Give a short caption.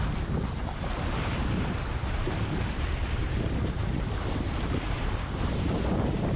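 Wind buffeting the microphone in a steady loud rumble, over water rushing and splashing along the hull of a Laser dinghy sailing at speed.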